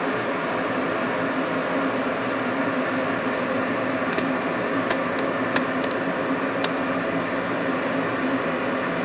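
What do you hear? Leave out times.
Polaris PWK 1775CGLD glass electric kettle heating water: a steady hiss and rumble as small bubbles form on the heating plate and collapse, the stage before a full boil. A few faint ticks sound now and then.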